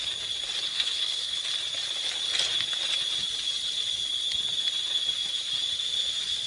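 Steady, high-pitched insect chorus, a continuous shrill tone. A sharp click sounds at the very start and a fainter one a little under a second in.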